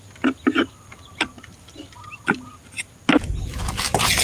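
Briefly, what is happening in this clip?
Kitchen knife chopping on a wooden cutting board: irregular taps and knocks with short pauses.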